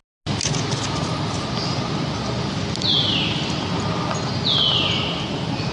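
Two high, squeaky animal calls, each falling in pitch over about half a second to a second, roughly a second and a half apart, over a faint outdoor background. A couple of sharp clicks come near the start.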